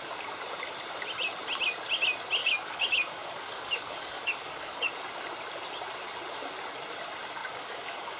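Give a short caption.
Steady rush of a running creek, with small birds chirping over it.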